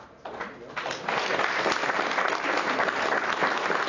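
Audience applause: a few scattered claps, swelling within about a second into full, steady clapping.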